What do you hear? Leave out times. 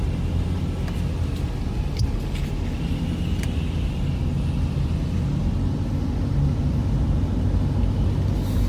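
A car's engine and tyres rumbling steadily on asphalt, heard from inside the cabin while driving.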